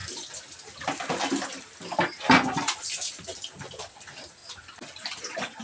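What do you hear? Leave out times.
Water poured from a dipper, splashing over a sow and onto a concrete pen floor in repeated splashes at irregular intervals.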